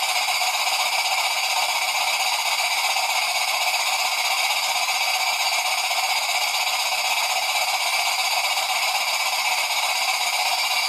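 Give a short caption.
Steady hiss of exhaust steam from a Jensen 20G toy steam engine running with its steam valve fully open, blowing out through a Steam Demon chuff pot.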